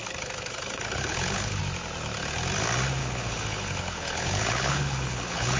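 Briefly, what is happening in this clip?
2011 Toyota Hilux's 2.5-litre 2KD-FTV intercooled turbo diesel four-cylinder, revved again and again from idle.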